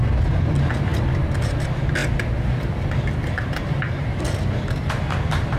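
A wooden or plastic stirring stick scraping and tapping inside a thin plastic cup while two-part epoxy glue is mixed: many small irregular clicks over a steady background hiss.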